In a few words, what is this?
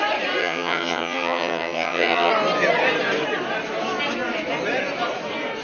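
crowd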